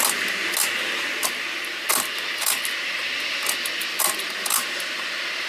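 Ignition key of a Mercedes Vito 108 CDI van being switched off and on again and again: about eight sharp clicks, some in pairs, with the key ring jangling. The diesel engine does not crank or start, the intermittent no-start fault that the garage put down to the starter motor.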